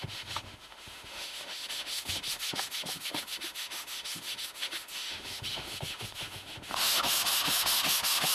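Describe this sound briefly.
Hand sanding cherry wood with sandpaper: quick, rhythmic back-and-forth scratchy strokes, broken by short pauses.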